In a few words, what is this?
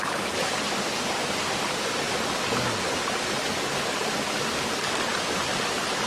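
stream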